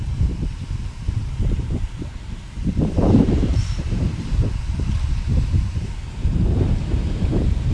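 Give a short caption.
Strong wind buffeting the microphone: a gusting low rumble that swells and eases.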